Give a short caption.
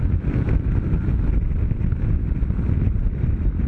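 Honda CB500 parallel-twin engine running at speed, largely buried under heavy wind noise on the bike-mounted camera's microphone.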